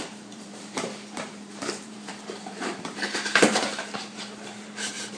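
Scattered light rustles and taps of toys and packaging being handled, the loudest about two-thirds of the way through, over a faint steady hum.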